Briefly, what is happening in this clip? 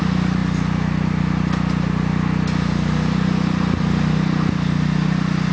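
The 14 hp Kohler engine of a 1993 Sears Craftsman lawn tractor running at a steady pitch as the tractor is driven on a hill climb.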